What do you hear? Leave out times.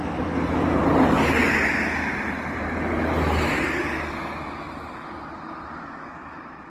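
Road traffic: cars passing one after another, each swelling and fading, over a steady low engine hum.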